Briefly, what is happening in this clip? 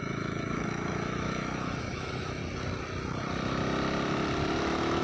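Custom chopper motorcycle engine running under way.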